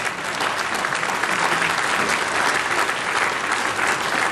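Audience applauding: many hands clapping in a dense, even patter at a steady level.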